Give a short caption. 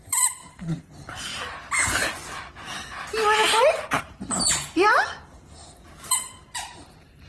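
A Staffordshire bull terrier "talking": short high squeaks alternating with longer whines and moans that rise and fall in pitch, the vocal begging of a dog that wants to play with its ball.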